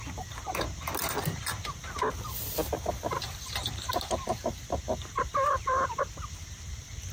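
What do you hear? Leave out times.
Chickens clucking inside a small coop: runs of quick short clucks and a few longer calls.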